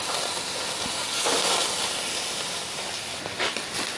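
Beef Denver cut steak sizzling faintly on a gas grill's infrared side burner. The sizzle is briefly louder about one and a half seconds in, and there are a few light clicks near the end.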